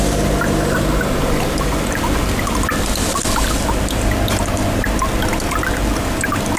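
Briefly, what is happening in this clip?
Water trickling and dripping in a turtle tank, with many small irregular plinks of drops over a steady low hum.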